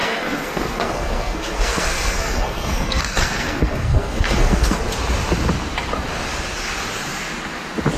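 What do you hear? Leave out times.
Ice hockey skates scraping and carving the ice in repeated hissing swells, with a few sharp clacks of sticks or puck, over a low rumble.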